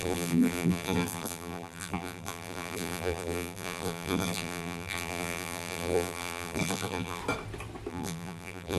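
Metal spoons and chopsticks clinking and tapping against glass bowls and a plate while people eat, in scattered clinks with a few louder ones.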